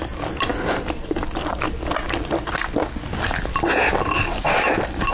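Eating sounds: chewing, with chopsticks clicking against a ceramic rice bowl. From about three and a half seconds in come louder, longer noisy bursts as rice is shoveled from the bowl held at the mouth.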